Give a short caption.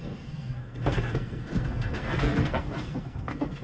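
Rummaging through a dumpster: trash bags and loose junk rustling, with many short, irregular knocks and clatters as items are shifted and pulled out.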